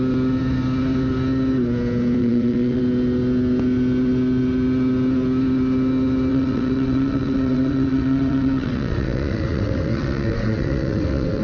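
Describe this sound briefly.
Sport motorcycle engine running hard at high motorway speed.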